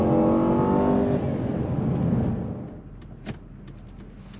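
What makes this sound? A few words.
car engine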